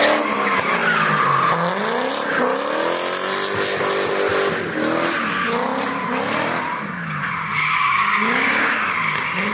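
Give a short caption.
BMW 3 Series engine revving up and down over and over as the car is driven sideways in a drift, with tyre squeal.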